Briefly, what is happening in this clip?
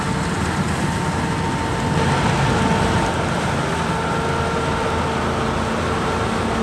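Combine harvesters at work in a canola crop: engine and threshing machinery running with a steady drone and several held tones.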